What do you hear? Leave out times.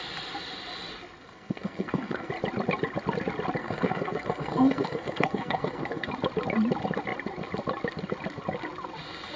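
Scuba diver breathing through a regulator underwater.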